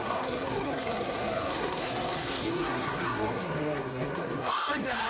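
Chain lift of the Superman: Ultimate Flight flying roller coaster clattering loudly and steadily as the train climbs, with riders' voices over it. Pitched, voice-like cries swell near the end.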